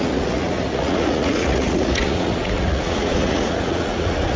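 Sea surf washing against a rocky shore, with wind rumbling on the microphone.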